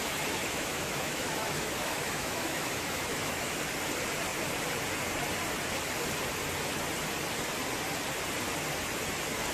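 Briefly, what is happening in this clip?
Heavy rain pouring down onto a paved street and puddles, a steady, even hiss of countless drops splashing on wet ground and water.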